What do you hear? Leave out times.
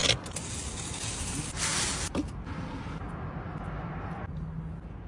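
Several sharp knocks and plastic crackles as a clear plastic lid is handled and taken off a metal food tray.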